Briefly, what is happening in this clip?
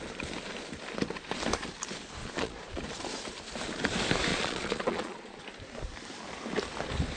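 Mountain bike riding fast down a leaf-covered forest dirt trail: tyres rolling over dirt and leaves, with short knocks and rattles from the bike over bumps.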